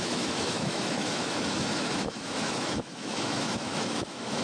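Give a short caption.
Dog sled moving fast over snow: a steady rushing hiss of the runners on the snow mixed with wind on the microphone.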